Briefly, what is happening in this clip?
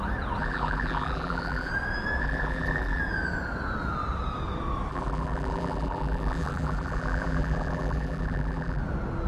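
Emergency vehicle siren over a steady low rumble of city traffic.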